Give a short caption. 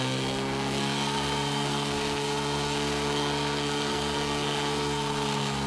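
Portable fire pump engine running loud at high revs.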